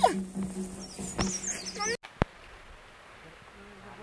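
A small child's high squeals and whines, broken off abruptly a little over halfway through, followed by quieter outdoor background with a few clicks.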